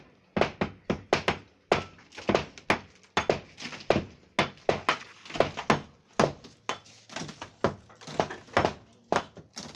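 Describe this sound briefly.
Demolition of a plastered brick wall by hand.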